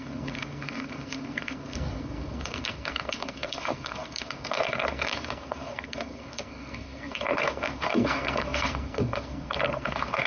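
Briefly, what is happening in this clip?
Plastic Rubik's cube being turned by hand.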